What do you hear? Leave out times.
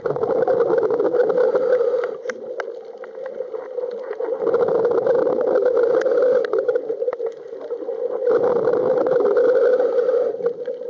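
A scuba diver's breathing heard through an underwater camera.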